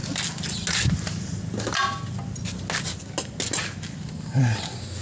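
Scattered light clicks and metallic knocks of hands and tools handling parts in an open car engine bay, over a low steady hum, with a brief squeak about two seconds in.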